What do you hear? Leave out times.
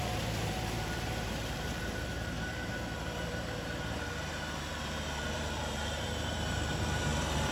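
Kubota M6040 tractor's diesel engine running hard, its pitch rising and falling.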